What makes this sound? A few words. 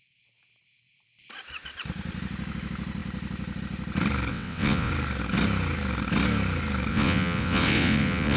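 motorcycle engine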